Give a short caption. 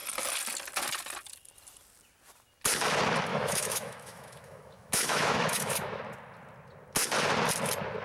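12-gauge Mossberg 500 pump shotgun firing slugs.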